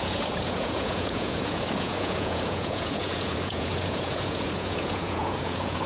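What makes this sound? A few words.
wind and waves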